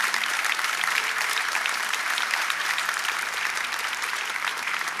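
Congregation applauding steadily, a dense, even patter of many hands clapping.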